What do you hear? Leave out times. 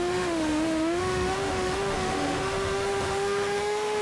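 A 1000cc micro sprint car's engine running hard as the car laps, heard close from the cockpit.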